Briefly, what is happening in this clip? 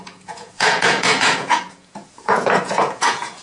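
Light mallet blows on a narrow 6 mm chisel chopping out a slot in hardwood.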